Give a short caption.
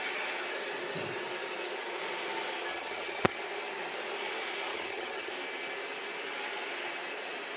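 Dirt Devil Fusion robot vacuum running over a stone tile floor with a steady high whir.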